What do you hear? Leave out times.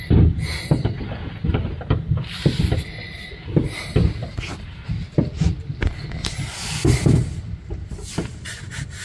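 Fireworks going off at a distance.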